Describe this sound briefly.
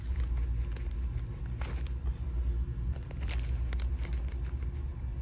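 Steady low rumble of a car heard from inside the cabin.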